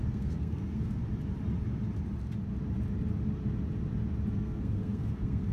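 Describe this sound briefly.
Steady low roar of a Boeing 787-9's cabin in flight: engine and airflow noise.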